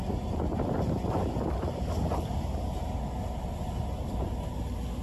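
Wind buffeting the microphone on the open deck of a moving ferry, over a low steady rumble from the ship.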